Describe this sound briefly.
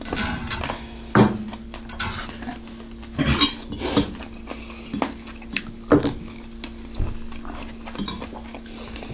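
Eating at a table: chewing of Shin Ramyun noodles.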